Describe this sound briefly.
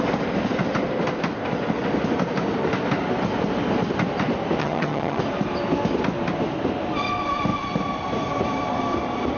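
Train running past, its wheels clicking rapidly over rail joints.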